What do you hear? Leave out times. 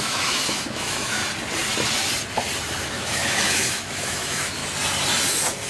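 Narrow-gauge steam locomotive 898.01 moving at low speed, its exhaust chuffing in a steady rhythm with hissing steam from the open cylinder drain cocks.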